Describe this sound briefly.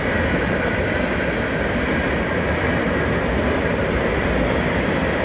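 Freight train passing.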